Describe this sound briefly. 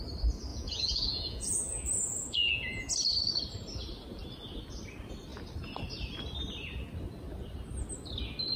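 Songbirds singing.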